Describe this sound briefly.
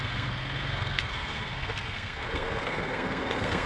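Small outboard motor on an inflatable dinghy running steadily under way, with wind rushing over the microphone.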